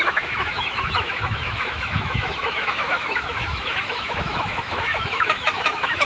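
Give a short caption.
A large flock of chickens clucking continuously, many birds calling over one another.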